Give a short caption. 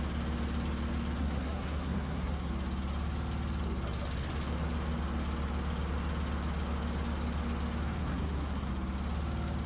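Toro riding mower's engine running steadily, test-run after a new mower deck belt has been fitted.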